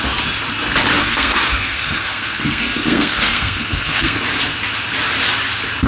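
Clear plastic shrink wrap crinkling and crackling in short bursts as it is peeled off a cardboard box, with a single thump near the end.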